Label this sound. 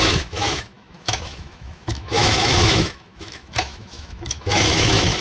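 sewing machine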